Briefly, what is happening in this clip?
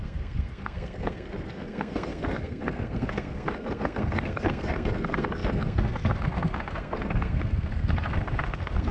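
Electric mountain bike descending a rocky dirt trail, heard from the handlebar: a dense, continuous clatter of knocks and rattles as the tyres and frame hit stones, over a rumbling tyre noise.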